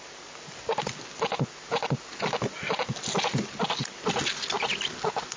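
Eurasian eagle owls calling at the nest during a food delivery: a rapid, irregular run of short calls starting about half a second in and going on for about five seconds.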